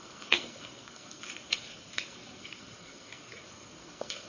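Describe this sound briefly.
Crab shell being pried and snapped apart by hand: a few sharp cracks and clicks.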